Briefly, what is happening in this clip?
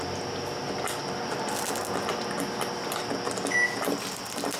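Thick tomato sauce simmering in a cast-iron skillet, popping and spattering in irregular small pops.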